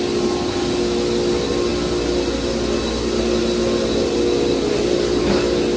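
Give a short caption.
Factory production machinery running: a steady mechanical drone with several held tones over a hiss.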